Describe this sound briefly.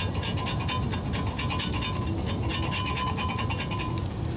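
Slices of meat frying on a hot griddle.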